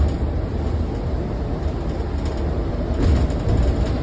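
Interior ride noise of a 2023 New Flyer Xcelsior XDE40 diesel-electric hybrid city bus under way, heard near the front: a steady low rumble of drivetrain and road. A brief louder thump comes a little after three seconds in.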